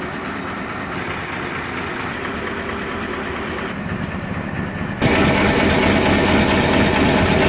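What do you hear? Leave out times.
1935 Ford flathead V8 idling steadily, heard close up from beneath the car. After a quieter stretch.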